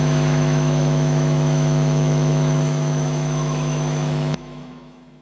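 A steady, low mains hum that cuts off suddenly about three-quarters of the way through.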